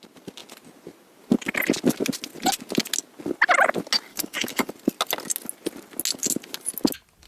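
Rattling, clicking and rustling as the Quickjack's coiled power and controller cables are unwrapped and shaken loose by hand. Plastic and cable parts knock against each other irregularly for several seconds.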